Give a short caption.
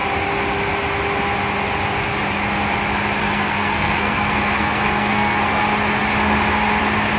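On-board running sound of a Seibu 2000 series field-chopper-controlled electric train: traction motors and gears whining with several tones that slowly rise in pitch as the train gathers speed, over a steady rumble of wheels on rail, heard from inside a motor car.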